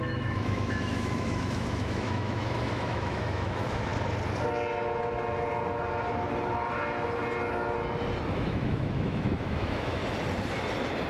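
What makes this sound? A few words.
freight train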